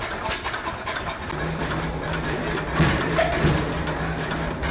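Small antique stationary flywheel engine running with a steady, rhythmic mechanical clatter. A low steady hum joins in about one and a half seconds in.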